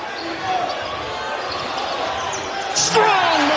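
Basketball arena game sound: crowd noise with a ball being dribbled on the hardwood during a drive to the basket. About two and a half seconds in it rises into a loud crowd cheer and shouting as the player dunks.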